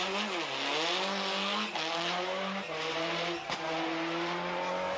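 Subaru Impreza WRC rally car's turbocharged flat-four engine under hard acceleration. Its note dips and climbs again, then rises and drops back three times about a second apart as it shifts up through the gears.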